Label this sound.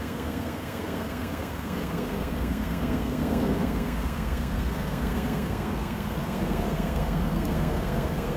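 river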